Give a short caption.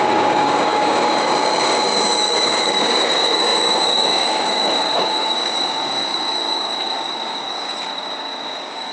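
Greater Anglia Class 755 Stadler FLIRT bi-mode unit, on its diesel power, running in along the platform.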